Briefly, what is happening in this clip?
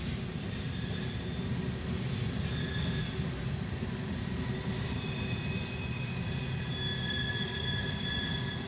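Freight train of covered hopper and tank cars rolling past: a steady rumble with wheel clicks over the rail joints.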